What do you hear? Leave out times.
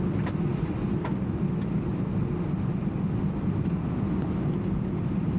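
Steady low cabin rumble of an Airbus A319-131 on the ground before takeoff, its IAE V2500 engines running at idle, with a few faint clicks.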